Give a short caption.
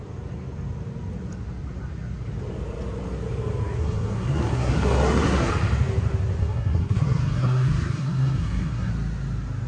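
A motor vehicle passing close by on the street.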